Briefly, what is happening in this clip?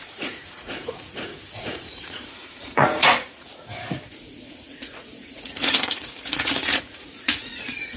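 Scattered knocks and clatters.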